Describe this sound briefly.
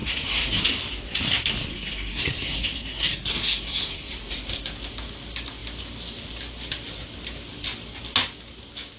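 A dachshund's claws click and scrabble rapidly on a vinyl floor while it plays at a plastic laundry basket, in three long bursts of quick tapping with a few single knocks between.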